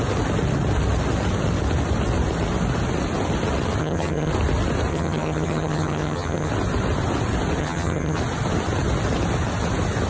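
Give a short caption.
Flash-flood torrent of muddy water rushing through a wadi, a steady loud rushing.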